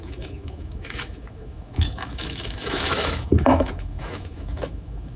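Packaging being handled: a light click about one and a half seconds in, then crinkling and rustling for about a second, ending in one sharp knock.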